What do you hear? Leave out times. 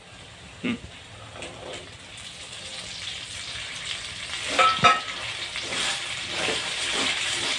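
Spice masala frying and sizzling in oil in a steel kadai while a spoon stirs and scrapes against the pan.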